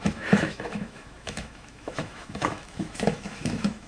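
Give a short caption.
Golden retriever licking peanut butter out of a plastic jar: irregular wet licks and smacks, with sharp knocks of the jar.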